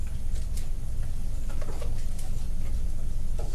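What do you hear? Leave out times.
Steady low hum, with faint scattered ticks and light rustles over it.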